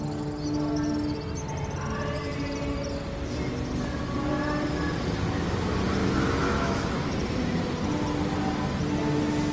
Tainan Fire Department 台南市消防局 - Swallows singing 燕子鳴叫聲
In the afternoon, swallows are singing around the Tainan Fire Department.
Tainan City, Taiwan